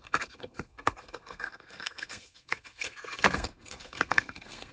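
A stiff paperboard product box being opened by hand: flaps unfolding and the inner box sliding and scraping against the carton, a run of small clicks and scratches with one louder knock a little past halfway.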